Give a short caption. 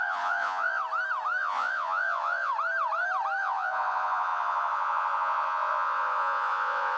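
Many emergency sirens on passing fire engines sound at once.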